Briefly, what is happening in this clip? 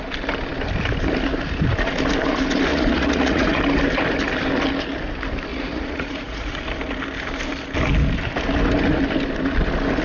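Mountain bike rolling over a gravel and dirt trail: steady tyre noise with rattling and knocking from the bike over the rough ground.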